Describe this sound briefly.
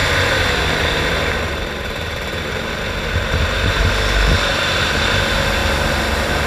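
Paramotor engine running in flight.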